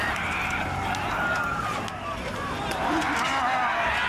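Many voices of a gathered crowd talking and calling out at once, over a steady low rumble.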